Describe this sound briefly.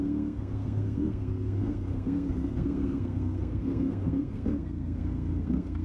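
Yamaha Ténéré 700 World Raid's parallel-twin engine running on an off-road lane, its note stepping up and down with the throttle. A few sharp knocks come through along the way.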